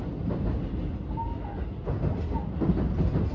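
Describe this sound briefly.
Cabin running sound of a JR West 223 series motor car with a Toshiba IGBT VVVF inverter, slowing on the approach to a station. The inverter and traction motor whine falls steadily in pitch over rail and wheel noise.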